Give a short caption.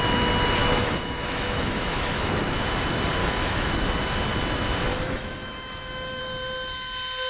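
The electric ducted fan of a ParkZone Stryker model jet, heard from a camera on board in flight: a steady whine with a rush of air.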